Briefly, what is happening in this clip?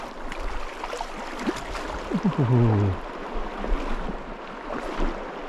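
Shallow creek water running, with irregular splashes and sloshing as a hooked trout is played and netted.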